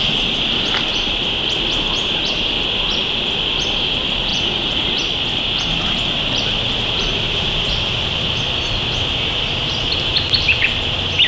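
Bushland chorus: a steady, high-pitched drone with bird calls over it, including a few thin falling whistles and scattered short chirps, and a cluster of louder chirps near the end.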